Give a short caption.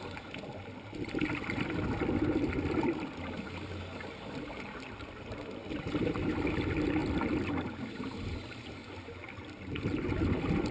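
Scuba regulator exhaust bubbles heard underwater.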